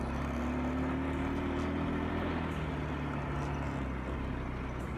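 ATV engine running under way, its note rising a little, then dropping about halfway through.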